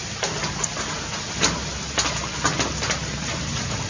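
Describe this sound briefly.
Rain falling steadily: a constant hiss with many short, sharp drop ticks scattered through it.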